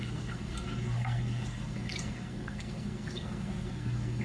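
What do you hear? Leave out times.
Reef aquarium running.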